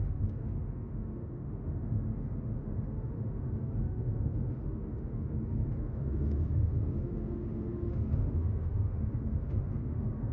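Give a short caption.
Steady low rumble of a car on the move, engine and tyre road noise, with a few faint clicks.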